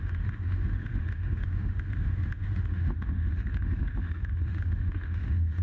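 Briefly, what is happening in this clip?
Loud, steady low rumble of a bicycle rolling over city pavement, picked up by a GoPro Hero 2 mounted on the seat post: road vibration and wind noise on the camera.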